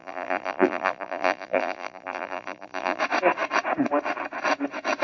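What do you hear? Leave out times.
Radio modified as a spirit box, sweeping rapidly through AM/FM stations.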